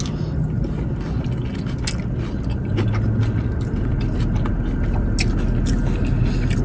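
Close-up wet chewing and small mouth clicks from a mouthful of falafel rice bowl being eaten, over a low steady rumble that grows a little louder about halfway through.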